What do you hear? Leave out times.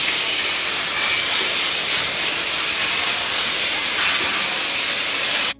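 Steady, loud hissing noise of metalworking, from arc welding and grinding on steel frames.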